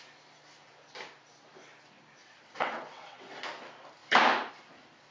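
Tools and small parts being handled on a workbench: a few short knocks, and a louder half-second clatter about four seconds in.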